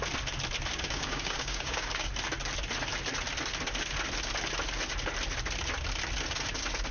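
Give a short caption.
Hail and heavy rain striking a car's roof and windshield, heard from inside the cabin: a loud, steady clatter of countless small hits. A low hum comes and goes underneath.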